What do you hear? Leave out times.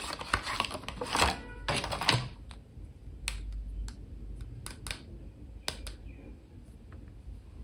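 Hands handling plastic highlighter pens and clear plastic packaging: irregular clusters of light plastic clicks, taps and rustles, with short pauses between them.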